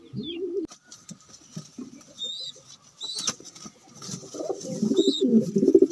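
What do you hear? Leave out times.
Domestic pigeons cooing in their nest boxes.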